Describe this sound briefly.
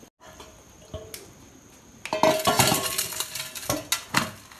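A large knife being sharpened on a rock.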